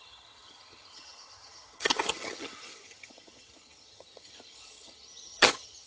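A burst of crackling clicks about two seconds in, then a single sharp crack near the end, the loudest sound: the shot of a spring-powered L96-type bolt-action airsoft sniper rifle.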